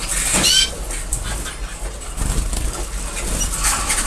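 Gloster canaries in a wire flight cage, mostly quiet: one short rising chirp about half a second in, then only faint rustling from the birds moving about.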